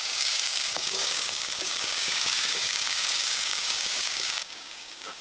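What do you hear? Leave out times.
Chopped onion and green chillies sizzling in hot oil in a clay pot, stirred and scraped with a wooden spatula.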